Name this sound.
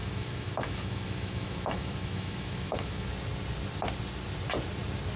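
footsteps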